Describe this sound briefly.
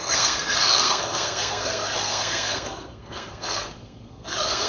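Electric motor and gears of an SG1603 mini RC drift truck whining as it is driven, the pitch rising and falling with the throttle.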